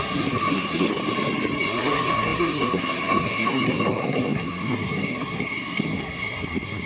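Queensland Rail electric multiple unit passing close by, its wheels rumbling on the rails under a steady electric whine that sinks slowly in pitch.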